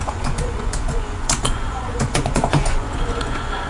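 Computer keyboard being typed on in short, irregular runs of faint keystroke clicks.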